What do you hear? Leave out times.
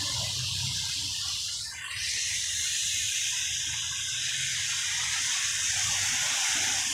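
Road traffic on a wet road: a steady watery hiss of tyres through standing water, with the low hum of car, truck and motorcycle engines coming and going as vehicles pass.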